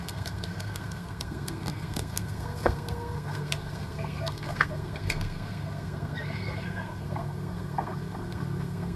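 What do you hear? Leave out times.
Guinea pigs chewing fresh grass.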